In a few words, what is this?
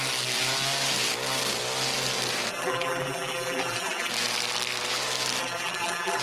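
string trimmer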